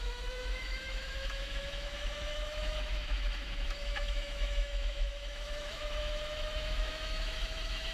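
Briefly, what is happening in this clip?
Electric indoor go-kart's motor whining under way.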